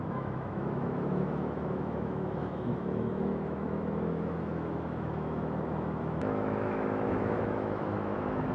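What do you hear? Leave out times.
Motorcycle engine running under way in traffic.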